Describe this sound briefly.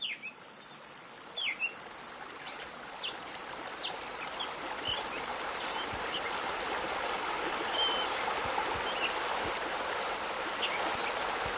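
Outdoor nature ambience: scattered bird chirps over a steady high insect drone.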